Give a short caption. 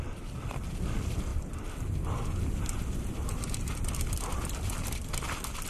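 Mountain bike descending fast over a rough grass-and-dirt trail, heard from a rider-mounted GoPro: tyres rumbling, the bike rattling over bumps, and wind buffeting the microphone.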